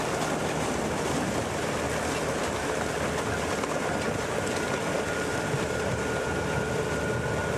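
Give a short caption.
Small workboat breaking through thin canal ice: its engine running under load with churning water and ice floes.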